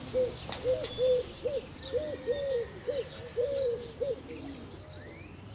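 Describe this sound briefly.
A pigeon cooing in repeated phrases of several low, hooting notes, with faint small-bird chirps behind.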